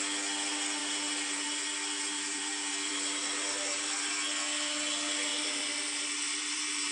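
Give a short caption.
Electric pressure washer running steadily, a constant motor hum under a wide hiss of spraying water.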